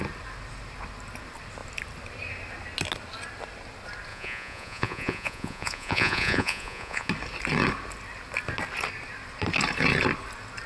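Mouth sounds of eating: biting and chewing fried pork belly with rice, in irregular short bursts, with a metal spoon clicking and scraping against a plastic food container. The bursts come thickest in the middle stretch.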